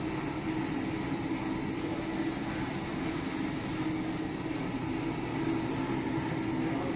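Walk-behind commercial carpet-cleaning machine running steadily as it scrubs wet carpet, its motor giving a constant hum.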